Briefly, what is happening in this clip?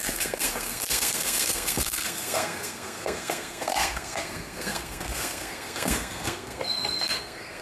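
Cardboard Topps Holiday Mega Box of trading cards being handled and torn open: irregular rustling, scraping and sharp crackles from the paperboard and its flaps, with a few louder snaps.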